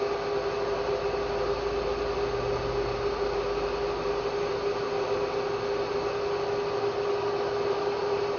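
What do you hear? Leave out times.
Bridgeport J-head milling machine running steadily with its boring head under power feed, taking a light finish cut in a bored hole. A constant hum with one strong steady tone, unchanging throughout.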